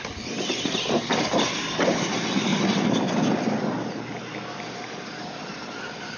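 Radio-controlled monster trucks driving over a dirt track, tyres scrabbling on the dirt, with a few sharp knocks about one to one and a half seconds in. A louder stretch follows, then a steadier, quieter run.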